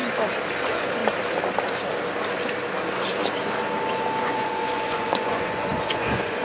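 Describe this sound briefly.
Outdoor crowd ambience: a steady background of street noise with faint, scattered chatter from people standing about.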